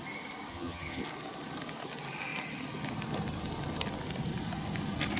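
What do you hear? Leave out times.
Flying insects buzzing around meat bait.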